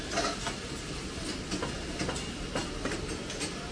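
A karahi being stirred: a metal spatula clinks irregularly against the pan over a steady hiss.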